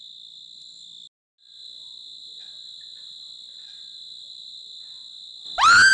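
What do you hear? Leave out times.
Night-time cricket chorus.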